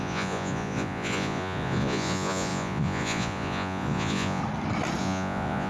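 Footsteps on flat roof tiles: irregular light clacks and knocks of the tiles under foot, the sharpest about four seconds in.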